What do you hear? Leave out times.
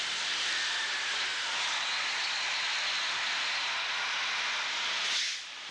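A loud, steady rushing roar of outdoor background noise.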